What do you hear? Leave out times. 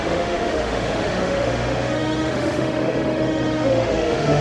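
Diesel engine of an Ammann tandem road roller running steadily.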